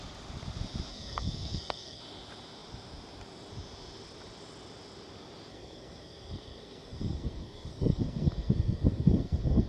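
Steady high-pitched insect chorus, with wind buffeting the microphone in gusts over the last two or three seconds.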